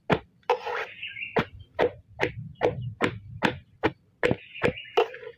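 Metal blade chopping raw food in a steel basin: sharp, regular strikes about two and a half a second, with a short pause about a second in.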